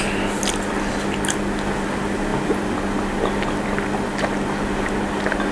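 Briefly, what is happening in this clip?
A person drinking sparkling strawberry juice from a small glass bottle.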